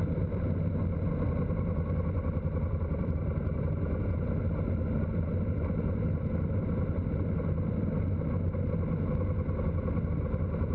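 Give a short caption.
Motorcycle engine running steadily at an even cruising speed, heard from a camera mounted on the bike, with wind noise over it.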